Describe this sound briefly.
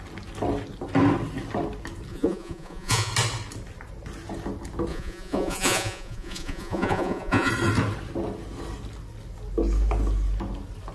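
Wooden spatula stirring a dry, roasting spice-and-coconut mixture in a non-stick kadai.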